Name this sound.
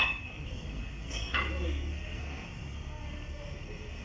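gym weights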